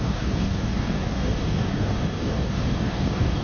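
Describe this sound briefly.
Helicopter in cruise flight heard from inside the cabin: a loud, steady rumble of engine and rotor with a faint high whine above it.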